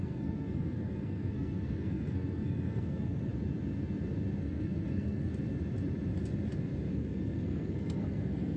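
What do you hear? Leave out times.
Airliner engines and rushing air heard inside the cabin during the climb after takeoff: a steady, low, even noise with a faint steady whine above it.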